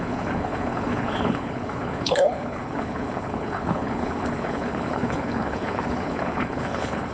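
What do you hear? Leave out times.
Vinegar hotpot broth simmering steadily in the pot, with scattered crinkles and clicks as fresh herbs and rice paper are handled to roll a spring roll.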